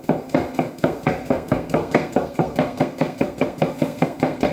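Chef's knife slicing a cucumber thinly on an end-grain wooden chopping board: a steady, even run of quick knocks, about five a second.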